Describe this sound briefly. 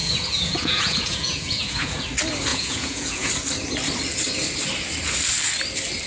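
Outdoor farmyard ambience: small birds chirping, over a steady hiss with scattered light clicks and rustles.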